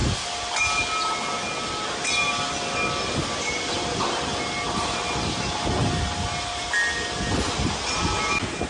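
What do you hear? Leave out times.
Bell-like chiming tones at several pitches, ringing out one after another over a low rumble with irregular thuds.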